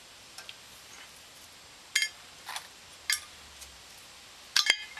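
Small metal parts clinking: a handful of sharp, ringing metallic clinks a second or so apart, the last two in quick succession near the end.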